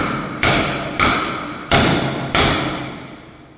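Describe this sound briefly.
The back of an axe head striking a wooden chopping block again and again, smashing small round fruits on it: about fourteen sharp blows, each with a ringing tail that dies away.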